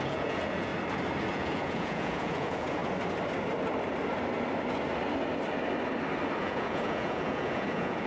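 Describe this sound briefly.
Container freight train's wagons rolling past close by: a steady, loud noise of steel wheels running on the rails.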